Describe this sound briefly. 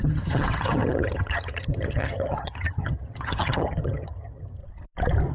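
A swimmer going into the sea and swimming.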